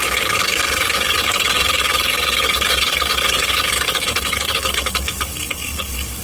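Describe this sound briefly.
Small electric water pump drawing from a flooded sump pit while cavitating.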